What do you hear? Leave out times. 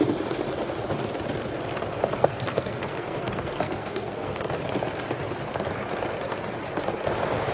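A train running on rail track.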